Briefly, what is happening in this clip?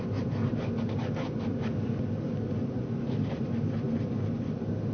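Paintbrush and fingertip scratching and rubbing wet watercolor paint onto cold-press watercolor paper.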